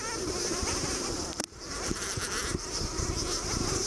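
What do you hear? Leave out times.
KTM 200 XC-W two-stroke dirt bike engine running hard at race pace, its pitch climbing several times as it revs, with heavy wind rumble on the microphone.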